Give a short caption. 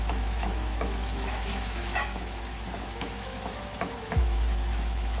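Food frying in a pan, sizzling, with the clicks of a utensil stirring against the pan while it browns.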